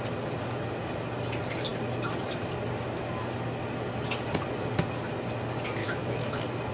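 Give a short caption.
Steady low hum of room tone with scattered faint clicks and ticks.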